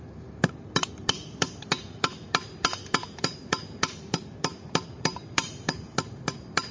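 Hammer beating aluminium connector sleeves onto cable cores against a metal pipe used as an anvil: sharp, even blows about three a second, starting about half a second in. The sleeves are being crimped by hammering because no crimping tool is at hand.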